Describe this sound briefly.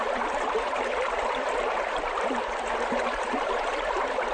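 Fast-flowing river rushing steadily over rocks and rapids.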